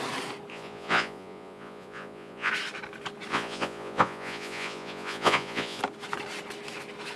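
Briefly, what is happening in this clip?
Hands handling the white cardboard retail box of an iPad mini and its paper inserts: irregular rustles, scrapes and sharp taps of card and paper being slid and pulled, over a faint steady hum.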